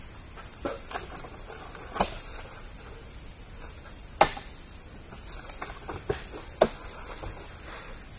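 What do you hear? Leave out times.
Steady high-pitched insect drone, with irregular sharp knocks and thuds scattered through it.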